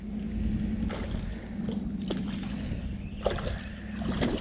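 Steady low rush of creek water running by, with a few light knocks and taps as a freshly caught small brown trout is handled.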